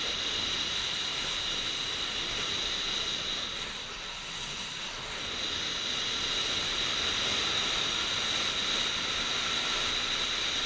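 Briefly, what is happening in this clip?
Dual-sport motorcycle's single-cylinder engine running steadily while riding, heard from an on-bike camera.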